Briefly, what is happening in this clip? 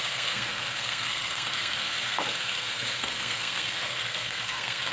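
Bread-batter uthapam sizzling steadily in hot oil in a non-stick frying pan as the batter is spread out with a spoon, with two faint clicks along the way.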